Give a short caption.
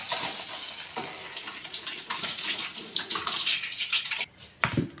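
Food frying in hot oil in a metal wok, with a metal spatula clinking and scraping against the pan.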